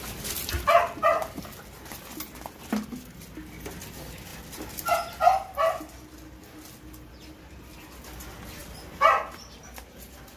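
American bully puppies giving short, high barks: two about half a second in, three in quick succession around the middle, and one more near the end.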